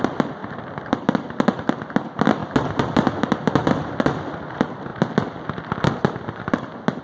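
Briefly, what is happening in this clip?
Fireworks finale.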